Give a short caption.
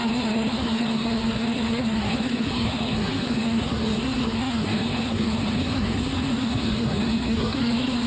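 Six brushless motors of a hand-built DJI F550-style hexacopter spinning 10-inch propellers in flight, a steady buzzing hum heard from a camera mounted on the frame.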